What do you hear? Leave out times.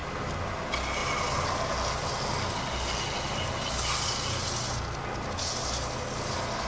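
Benchtop oscillating edge-belt sander running, its motor humming.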